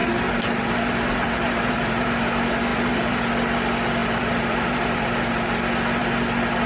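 Over-the-range hood exhaust fan running with a steady whir and a constant low hum, pretty loud.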